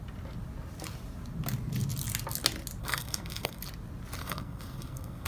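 Crinkly toy wrapping being handled and torn open by hand, in scattered crackles and crunches.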